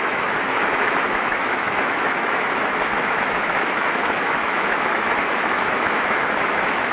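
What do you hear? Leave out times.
A large audience applauding steadily without a break.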